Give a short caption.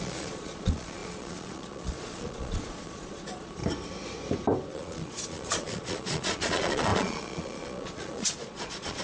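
A wooden rolling pin rolls pie dough out on a floured granite countertop: repeated rubbing strokes with scattered knocks as the pin and hands meet the counter.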